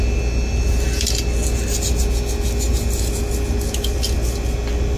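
Seeds shaken from a jar with a perforated lid, rattling out and ticking onto a foil-lined baking pan: scattered short crisp ticks, thickest about a second in and again near four seconds, over a steady low hum.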